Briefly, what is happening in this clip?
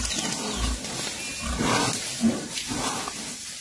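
Lionesses growling faintly as they close on a wounded Cape buffalo, over a quiet rustle.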